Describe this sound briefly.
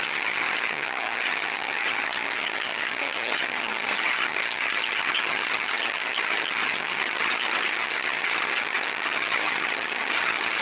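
Large theatre audience applauding steadily in a sustained ovation.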